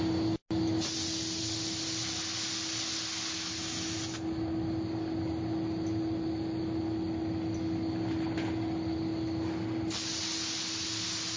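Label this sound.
spray gun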